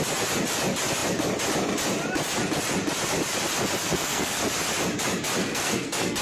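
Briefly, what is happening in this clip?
Sustained gunfire from an armed encounter, many shots in quick succession, loud throughout.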